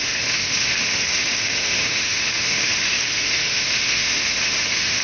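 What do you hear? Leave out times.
Sliced onions sizzling steadily as they fry over a high flame in oil and butter with garlic, ginger and green chilli, stirred with a wooden spatula.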